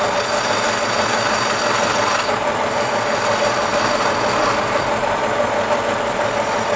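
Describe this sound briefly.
A belt-driven wood lathe runs steadily on its electric motor with a rattle and hum. At times a hand-held turning chisel cuts the spinning wooden vase.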